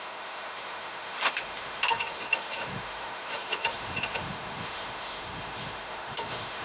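Scattered sharp metal-on-metal taps, loudest about one and a half seconds in, some with a short metallic ring: a hammer striking a chisel to knock the circlip off the bottom of a pickup's upper ball joint.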